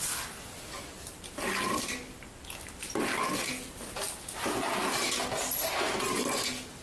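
A metal ladle stirring and scraping in an aluminium pot, clinking against the metal in several short spells.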